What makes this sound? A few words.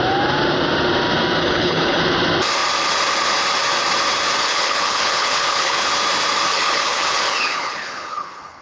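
vacuum motor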